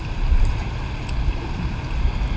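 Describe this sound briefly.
Kayak paddling on a river: paddle strokes and water splashing around the hull, under a steady low rumble of wind on the kayak-mounted camera's microphone.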